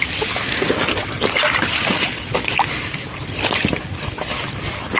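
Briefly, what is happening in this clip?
Water sloshing and splashing in uneven bursts as a fish trap holding snakehead fish is handled and emptied.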